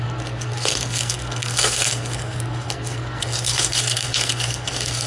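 Plastic packaging bags crinkling in irregular rustles as a bag of parts is handled and opened by hand, over a steady low hum.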